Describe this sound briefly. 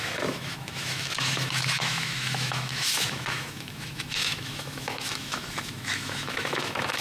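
Paper rustling and crackling in short, irregular strokes as a folded sheet of letter paper is handled and unfolded, over a low steady hum.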